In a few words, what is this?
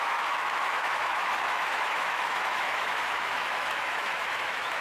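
crowd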